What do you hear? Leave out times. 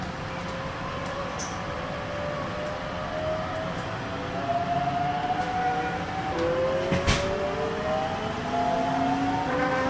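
Hokuso Railway 7300 series electric train's Toyo Denki GTO-VVVF inverter whining as the train pulls away and accelerates, several tones rising in pitch and growing louder.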